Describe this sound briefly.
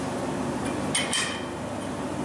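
Scattered metallic clinks and knocks as a steel torque converter and its fixture are handled and set into a lathe chuck, over a steady machine hum.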